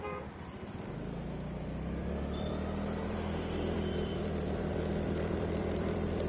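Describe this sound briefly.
TVS Ntorq 125 scooter's single-cylinder engine running at about 40 km/h.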